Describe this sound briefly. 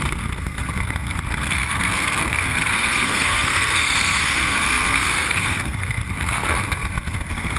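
Freefall wind rushing across the microphone of a skydiver's camera: a loud, steady roar of air.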